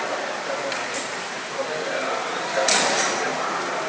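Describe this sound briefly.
Indistinct voices echoing in a large hall.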